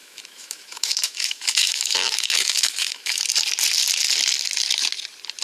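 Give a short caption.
Clear plastic shrink-wrap being cut and peeled off a small toy box. A few light clicks and ticks come first.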